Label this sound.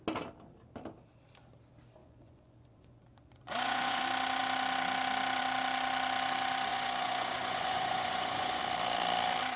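hinge slotting tool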